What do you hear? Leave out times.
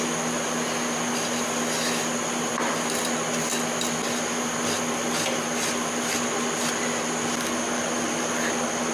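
Metal strike-off bar knocking on a moulding flask and scraping excess green sand off its top.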